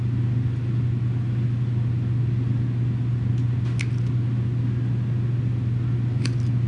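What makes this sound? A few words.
side cutters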